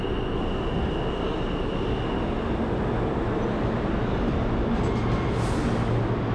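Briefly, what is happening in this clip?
Budd R-32 subway train pulling into a station: a steady rumble of wheels on rail.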